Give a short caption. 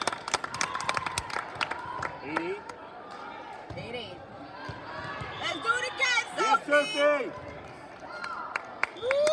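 Indoor volleyball play echoing in a large hall: shoe squeaks on the court, ball hits and bounces, and scattered voices of players and spectators.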